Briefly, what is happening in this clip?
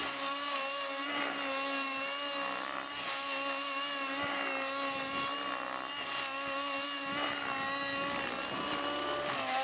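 Align T-Rex 600N nitro RC helicopter in 3D flight: its Align 50 two-stroke glow engine runs at a high, steady pitch that wavers slightly up and down as the governor holds rotor speed through the manoeuvres.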